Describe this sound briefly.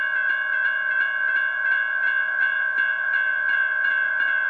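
Railroad crossing bell ringing in a fast, even rhythm.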